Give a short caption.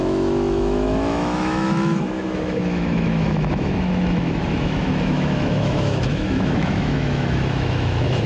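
Aprilia Tuono motorcycle engine revving hard while riding, its pitch climbing under acceleration and dropping back again and again through the bends.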